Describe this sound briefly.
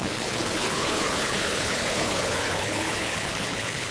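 A steady, loud rushing noise, with a few faint short tones showing through it.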